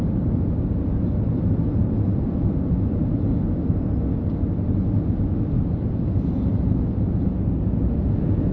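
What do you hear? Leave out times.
Steady rumble of road traffic.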